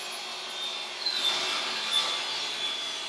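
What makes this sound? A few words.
table saw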